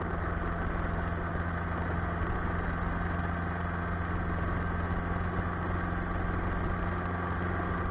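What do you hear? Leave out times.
Yamaha Y15ZR's 150 cc single-cylinder four-stroke engine running at a steady cruising speed, its even drone mixed with a steady rush of riding noise.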